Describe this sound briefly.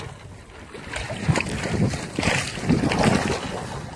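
River water splashing and lapping at the shore, with wind gusting on the phone's microphone, as a hooked fish thrashes at the surface.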